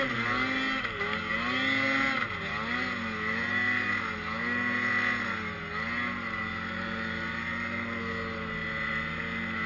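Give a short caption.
Ski-Doo Summit 800 snowmobile's two-stroke twin engine running hard.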